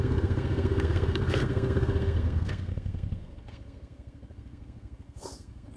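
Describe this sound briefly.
Yamaha Kodiak 700 ATV's single-cylinder engine running under way, its pitch rising and falling with the throttle.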